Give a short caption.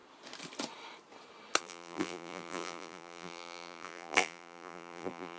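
Plastic gashapon capsule being twisted and pried open by hand: a run of sharp plastic clicks and snaps.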